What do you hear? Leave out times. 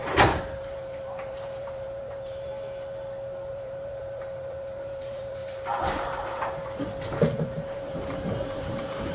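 Inside a JR West 321-series motor car.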